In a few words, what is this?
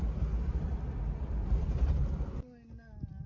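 car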